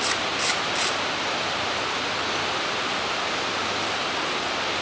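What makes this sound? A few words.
ratchet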